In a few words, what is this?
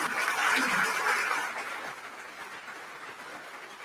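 applause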